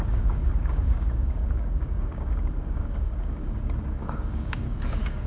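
Steady low rumble of a car driving slowly: engine and road noise, with a few faint clicks in the second half.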